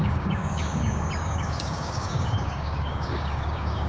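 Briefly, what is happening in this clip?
Birds chirping over the steady low rumble of a garbage truck's engine.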